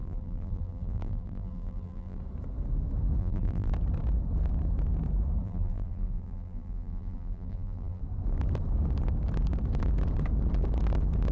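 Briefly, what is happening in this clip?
Car driving over a cobblestone street, heard inside the cabin: heavy tyre rumble with the body vibrating.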